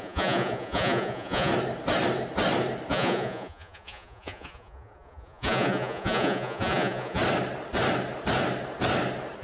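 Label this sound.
gunshot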